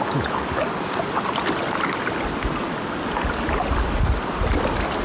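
Water lapping, dripping and plinking in small splashes around an inflatable packraft drifting on a calm river pool. Low rumbles of wind on the microphone come in during the second half.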